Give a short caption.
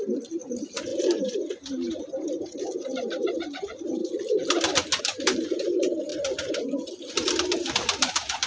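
A flock of domestic pigeons cooing continuously, many calls overlapping, with small clicks and rustles scattered through.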